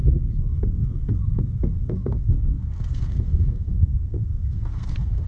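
Wind rumbling on the microphone with small waves knocking and lapping against the hull of a bass boat. Two brief hissing sounds come about two and a half and four and a half seconds in.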